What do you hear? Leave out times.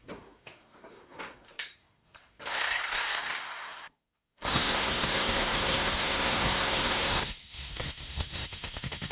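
Electric hammer drill with a long masonry bit boring through a brick wall to the outside. A few knocks and handling sounds come first.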